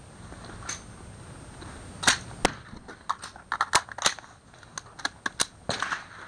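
Rifle shots firing on a highpower firing line: a string of sharp separate cracks starting about one and a half seconds in, about half a dozen over the next four seconds, with fainter clicks between them.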